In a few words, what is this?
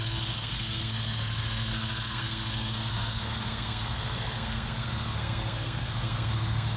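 lawnmower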